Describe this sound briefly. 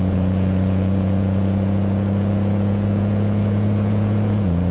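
Muck cart's diesel engine pulling away and accelerating along the road.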